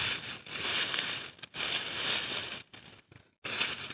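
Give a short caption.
Dry pine needles rustling and crunching as they are gathered by hand into a heap, in a string of short bursts with brief pauses between them.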